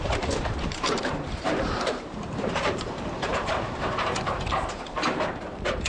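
Wind buffeting the microphone on an open boat, with a run of short, sharp clicks and ticks scattered through it.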